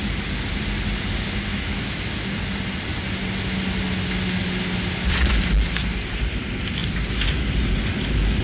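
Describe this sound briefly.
Jet airliner heard from inside the cabin, its engine noise growing steadily louder.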